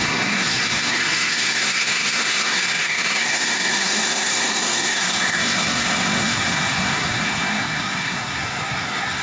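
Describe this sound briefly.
Boeing 767-300ER's twin jet engines at takeoff power.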